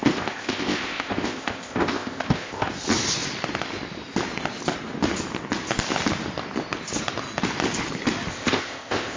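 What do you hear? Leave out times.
Many fireworks and firecrackers going off at once: a dense, continuous crackle of pops and bangs, now and then with a short high hiss.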